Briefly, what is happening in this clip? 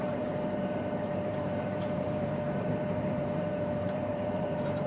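Steady hum and rumble inside a TGV high-speed train carriage running at speed, with a steady whine from the train's equipment.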